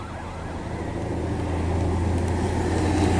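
Engine of a 1999 VW Passat 1.8 L turbo running just above idle, heard from inside the cabin as a steady low hum that grows louder over a few seconds, then cuts off abruptly near the end. A siren's wail fades out at the start.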